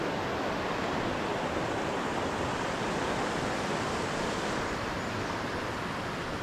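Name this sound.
river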